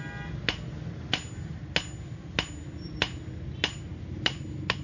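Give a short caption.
Hand hammer striking a hot steel knife blank, forged from a ball bearing, on an anvil block.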